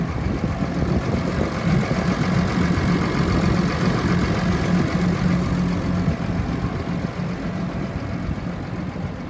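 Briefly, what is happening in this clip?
McCormick 6.7 L six-cylinder diesel tractor engine idling steadily.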